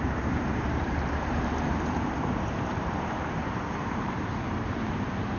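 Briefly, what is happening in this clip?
Road traffic passing close by: a steady rush of tyres and engines.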